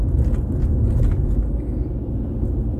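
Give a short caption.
Car driving on town roads: a steady low rumble of engine and tyres, broken by scattered short knocks and thumps.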